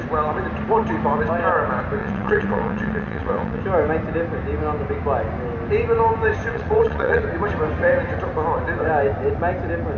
British Motorcycle Grand Prix 2002 ... 250 qualifying ... one point stereo mic to minidisk ... commentary ... time optional ...
Derby, UK, 13 July 2002, 15:00